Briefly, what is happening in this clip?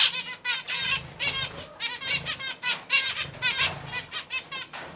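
A flock of caged zebra finches calling in dense, rapid, short nasal chirps, with wings fluttering as birds fly about the cage.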